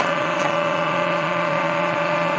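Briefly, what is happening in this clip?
Hydraulic punching press running with a steady machine hum.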